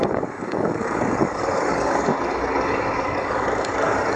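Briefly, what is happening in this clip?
Heavy truck's diesel engine idling steadily.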